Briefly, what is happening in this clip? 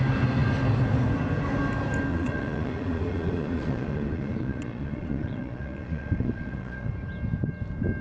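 The tail end of a double-stack intermodal freight train rolling past and moving away.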